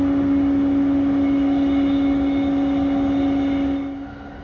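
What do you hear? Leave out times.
E235-series electric train running at a steady speed, heard from inside the car: a steady hum over the rumble of the wheels on the rails.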